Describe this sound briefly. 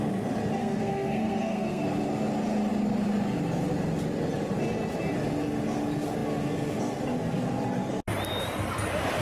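Wind buffeting the microphone at the edge of shallow sea water, a loud, gusty rumble.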